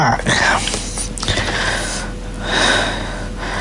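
A man's voice in a soft, breathy stretch: a brief voiced sound at the start, then quiet whispering and breaths.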